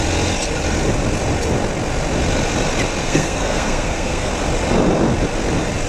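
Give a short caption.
Motorcycle engine running under way over a steady rush of wind and road noise.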